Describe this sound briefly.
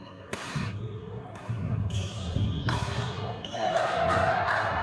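Badminton rally on a wooden indoor court: sports shoes squeaking on the floor and several sharp racket strikes on the shuttlecock.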